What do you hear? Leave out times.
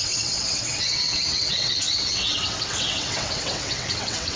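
Small birds chirping and calling, in quick runs of short high notes that come again and again.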